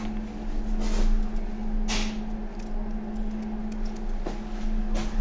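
Steady low kitchen hum with a few short, sharp clicks and knocks from things being handled.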